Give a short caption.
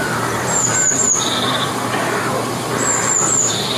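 Blue tit singing.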